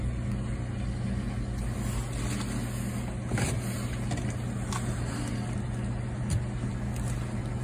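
Steady low hum of running aquarium equipment, with a couple of faint clicks about three and six seconds in.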